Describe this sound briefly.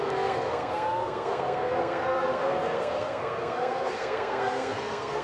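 Several Formula 1 cars' 1.6-litre turbocharged V6 hybrid engines running at racing speed. Many engine notes overlap, each rising in pitch and dropping back again and again as the cars accelerate and shift gears.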